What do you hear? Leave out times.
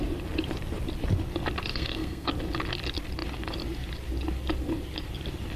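Lal Qila slate pencils being chewed and crunched close to an earphone microphone: faint, irregular crunches and small clicks.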